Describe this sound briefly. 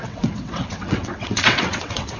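A horse's hoofbeats on the sandy footing of an indoor arena as it trots past: a string of soft, uneven thuds.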